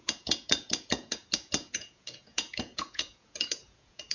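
Metal utensil clinking quickly against a small ceramic bowl while whisking a vinaigrette, about five clinks a second, with short breaks near the middle and near the end.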